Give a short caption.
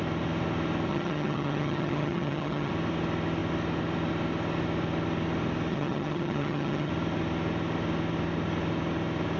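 Single-engine light aircraft's engine and propeller running steadily in cruise, a constant drone heard from inside the cockpit.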